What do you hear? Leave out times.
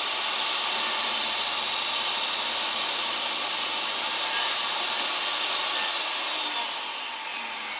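DeWALT DWE7485 10-inch jobsite table saw's universal motor running while a board is fed through the blade, a steady high whine over a hiss.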